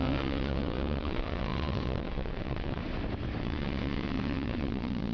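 Motorcycle engine accelerating, its pitch rising at the start, then running on and sliding slowly down in pitch over the last couple of seconds as the throttle eases. Heavy wind rushing over the microphone at speed.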